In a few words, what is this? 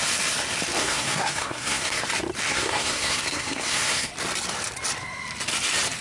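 plastic bag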